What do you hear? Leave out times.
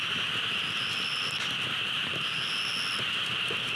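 Insects droning steadily outdoors.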